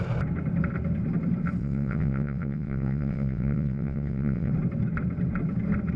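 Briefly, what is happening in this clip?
Small heritage locomotive running along the track, heard up close from low on its body: a steady rumble with wind on the microphone.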